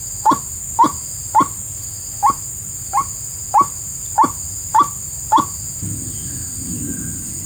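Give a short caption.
White-breasted waterhen calling.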